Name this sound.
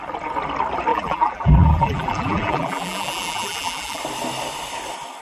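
scuba regulator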